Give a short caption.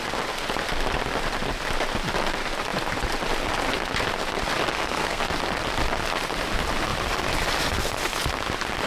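Amazon rainforest insects trilling in a steady night chorus of high, pulsing tones.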